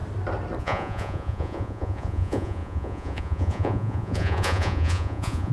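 Hand screwdriver undoing the screws of a Mazda MX-5 pop-up headlight cover: scattered clicks and knocks of the tool and cover, the loudest just before five seconds in, over a low hum.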